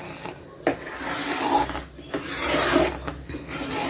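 Steel ladle scraping around the bottom of a stainless steel pan of rice and milk, stirred so the rice doesn't stick and catch. About three long scraping strokes, starting about a second in.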